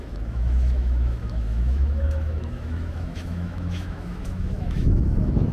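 Street traffic: a heavy vehicle's engine running with a low drone that steps in pitch a few times, then a rougher low rumble that grows louder near the end.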